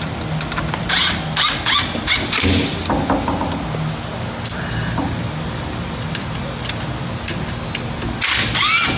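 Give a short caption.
Cordless drill running in short bursts as it drives the screws that hold a spring unit onto a pneumatic vane actuator, in several separate groups of quick trigger pulls with pauses between them.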